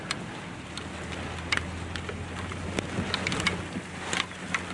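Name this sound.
wind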